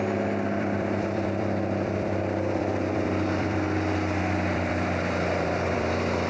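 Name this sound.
truck engine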